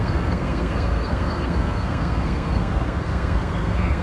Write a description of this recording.
Eine weitere Aufnahme an der Richard Serra Installation, einige Jahre später. Der Klang eines Flugzeugs, das das Gelände überquert, das Rauschen der nahen Autobahn, einige Krähen. A second recording at the installation of Richard Serra, some years later. The sound of a plane crossing the areal and the sound of the traffic from the nearby highway, some crows flying across the platform. Projekt - Stadtklang//: Hörorte - topographic field recordings and social ambiences